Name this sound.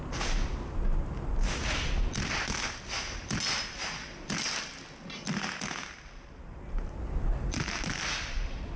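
rifle gunshot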